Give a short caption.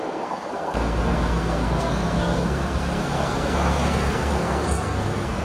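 Road traffic noise.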